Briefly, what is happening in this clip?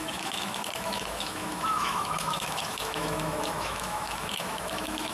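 Kittens eating dry kibble: a fast, irregular run of small sharp crunches and clicks as they chew the pellets.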